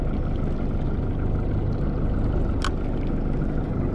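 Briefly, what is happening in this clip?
Water lapping and sloshing against the side of a small boat over a steady low rumble.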